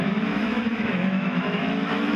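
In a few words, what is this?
rally car engine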